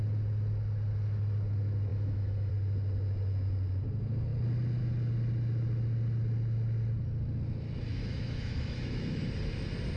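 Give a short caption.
Exhaust note of an LLY Duramax 6.6-litre turbo-diesel V8 while driving, with air rushing past the pipe. The deep drone steps up and down in pitch several times as engine speed changes, and a high whine rises and falls over it.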